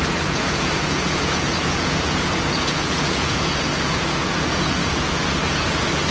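Steady low drone of a pusher boat's diesel engine, under an even rushing noise.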